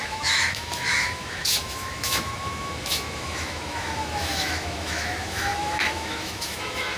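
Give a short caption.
Crows cawing over and over.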